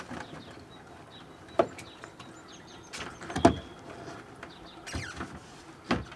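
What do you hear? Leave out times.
Plastic lobster crate and wooden board lid being handled in a small boat: four scattered knocks and bumps.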